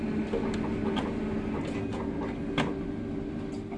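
Canon iR 2318 copier warming up after power-on: a steady mechanical hum broken by several clicks.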